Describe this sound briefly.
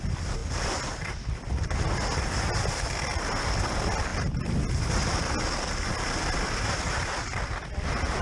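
Wind buffeting the microphone during a downhill ski run, over the steady hiss of skis sliding on snow.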